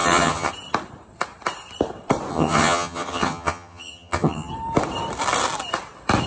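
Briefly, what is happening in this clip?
Backyard fireworks going off again and again.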